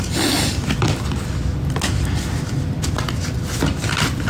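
A deck of tarot cards shuffled by hand, overhand: a soft rustle of cards sliding, then a few short crisp card clicks spread a second or so apart.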